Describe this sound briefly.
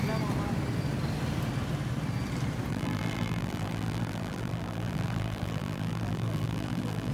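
Busy city street traffic: a steady hum of engines and passing vehicles, with faint voices.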